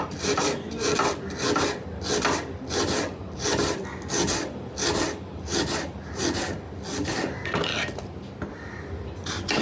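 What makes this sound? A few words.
scraping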